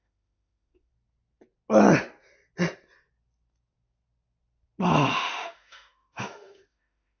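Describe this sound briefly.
A man's heavy exhalations and strained grunts from the effort of bodyweight wide-grip pull-ups, coming in separate bursts with silence between them.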